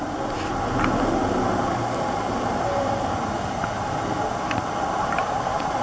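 Steady low outdoor background rumble, even throughout, with a few faint ticks.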